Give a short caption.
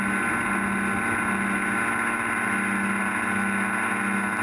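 Tricopter's electric motors and propellers running with a steady drone, recorded on the aircraft.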